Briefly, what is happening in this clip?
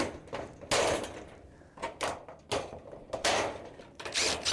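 Steel shed door channels being knocked onto thin steel wall sheets and handled: many sharp metallic knocks and clanks. A cordless drill drives screws in short runs.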